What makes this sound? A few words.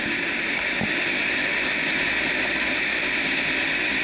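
wind tunnel fan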